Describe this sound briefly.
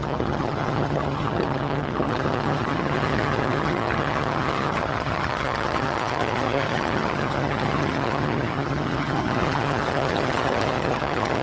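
Off-road vehicles driving slowly along a dirt track.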